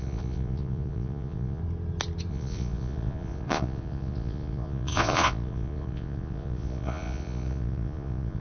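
A few sharp clicks and a short rustle from small carp-rig tackle being handled with a multitool and a baiting needle, over a steady low hum.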